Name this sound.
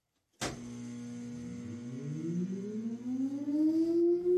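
warning siren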